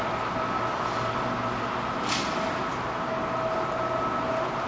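Steady hum and rumble of a metro platform with no train at it, a constant faint tone running through, and one short sharp hiss about two seconds in.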